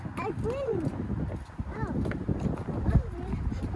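Several people's footsteps knocking on a hollow wooden boardwalk, with short bits of voices over them.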